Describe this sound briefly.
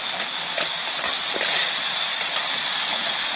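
Wooden spoon stirring ramen in a Trangia aluminium pot.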